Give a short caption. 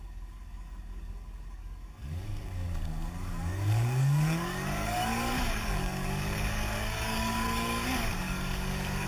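Honda CBR600F4i sportbike's inline-four engine heard from an onboard camera.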